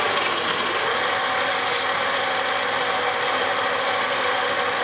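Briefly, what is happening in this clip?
Wood lathe running steadily with a hand-held turning tool scraping the spinning wooden sofa leg, a steady motor hum under a rasping cutting noise.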